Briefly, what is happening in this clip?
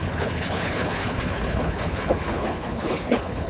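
Covered hopper freight cars rolling slowly on yard track with a steady low rumble.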